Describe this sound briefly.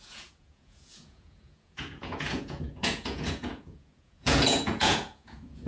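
Plastic starter cover of a Husqvarna chainsaw being fitted back onto the saw body.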